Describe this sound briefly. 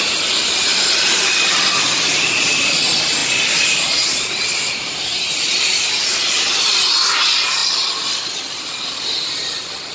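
Radio-controlled model race trucks running laps on an asphalt track.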